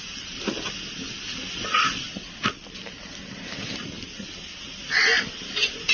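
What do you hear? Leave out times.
Metal spoon clinking against a steel bowl and ghee can, with a faint sizzle from a batter flatbread frying in ghee on an iron griddle over a wood fire.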